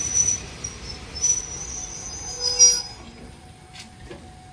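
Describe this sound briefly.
Passenger train's carriage wheels and brakes squealing in high steady tones over a low rumble as it slows to a stop.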